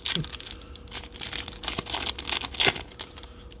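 A 2021 Topps Chrome Update trading-card pack's wrapper being torn open and crinkled by hand, an irregular crackling that goes on throughout.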